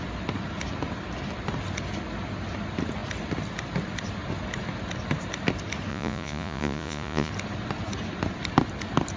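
Steady rush of running water, with scattered light clicks and taps throughout as wet fish are handled on a metal tray.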